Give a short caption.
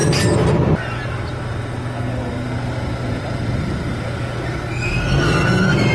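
HD300 hybrid shunting locomotive moving slowly through the yard: its wheels squeal high-pitched over curved track and points, over a steady engine hum.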